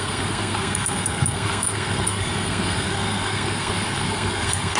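Wooden spatula stirring thick coconut halwa in a non-stick kadhai: soft scraping with a few light taps against the pan, the clearest near the end, over a steady low hum.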